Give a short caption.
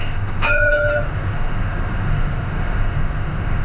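CAF Urbos 100 tram running on its rails, heard from the cab: a steady low rumble from the motors and wheels throughout.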